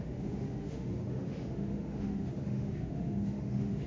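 Steady low hum of indoor building machinery, two held low tones over an even rumble, with no voices.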